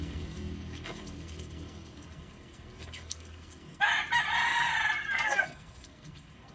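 A rooster crows once, about three and a half seconds in. The call lasts under two seconds and drops in pitch at the end. Before it there is a low steady hum.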